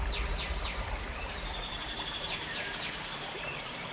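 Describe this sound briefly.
Birds calling over the steady sound of flowing river water.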